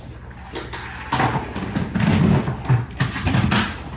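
Close-up eating noises: chewing and mouth smacking, in a few irregular bursts starting about a second in.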